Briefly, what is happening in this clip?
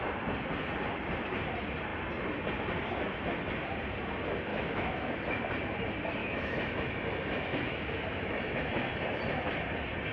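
Indian Railways express train running through the station at speed without stopping, its coaches passing close by in a steady, loud noise of wheels on rail.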